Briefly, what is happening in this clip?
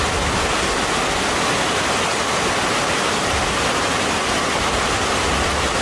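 Mountain waterfall cascading over rocks.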